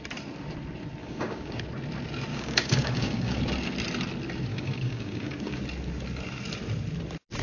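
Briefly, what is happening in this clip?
Chairlift running: a steady low rumble with scattered clicks and creaks.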